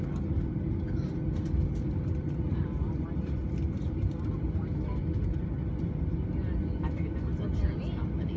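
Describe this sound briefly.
Cabin noise of a Boeing 737-900 taxiing: a steady rumble from its CFM56 turbofan engines at low taxi power.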